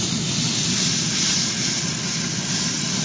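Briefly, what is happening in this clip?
Hand trigger spray bottle spritzing apple juice onto smoking pork butts in an open pellet grill.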